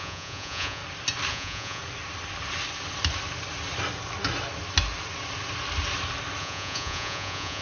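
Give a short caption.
Chayote shoots sizzling as they are stir-fried over high heat in a stainless steel pot, with irregular sharp clicks of wooden chopsticks against the pot as they toss the greens.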